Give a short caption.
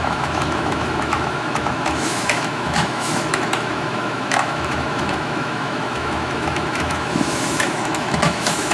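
Computer keyboard keys pressed irregularly to move through BIOS menus and change settings: single clicks and short quick runs of key presses.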